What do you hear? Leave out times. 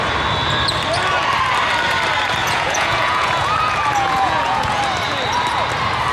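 Din of a large indoor volleyball hall: repeated sharp thuds of volleyballs being hit and bouncing on many courts, over a steady mix of players' and spectators' voices.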